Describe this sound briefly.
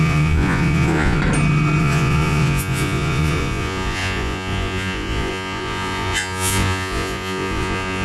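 Hand deburring of a machined aluminium part.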